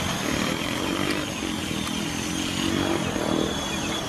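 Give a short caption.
Battery-powered coaxial RC helicopter's motors and rotors whining steadily in flight, the high pitch drifting up and down as the throttle changes.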